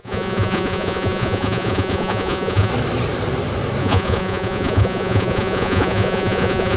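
Chicken pieces and onions sizzling in hot oil in a nonstick frying pan: a steady frying hiss that breaks off for an instant just under half a second in.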